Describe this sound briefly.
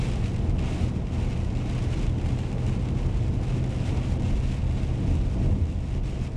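Car driving at highway speed with steady low tyre and engine rumble, heard from inside the cabin.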